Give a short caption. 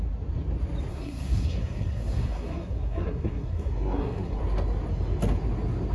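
Freight cars rolling slowly over the rails toward a grade crossing: a steady low rumble of steel wheels that grows louder as the centerbeam lumber flatcar leading the cut draws near. Scattered clicks run through it.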